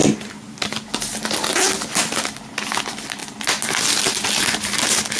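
Plastic film wrapping on a DVD being torn open at its sealed seam and pulled off, crinkling unevenly with a few sharp clicks.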